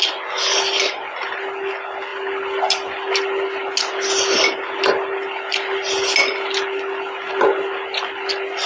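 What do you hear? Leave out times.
Close-miked eating of spicy Maggi instant noodles: slurping and chewing, with a metal fork clicking against glass bowls many times, over a steady hum.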